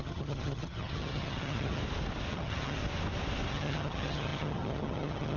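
Wind rushing steadily over the microphone while riding a Harley-Davidson Pan America, with the motorcycle's engine and road noise running under it.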